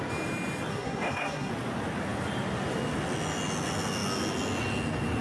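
Street traffic running steadily, with car horns: a short honk right at the start, then two quick toots about a second in.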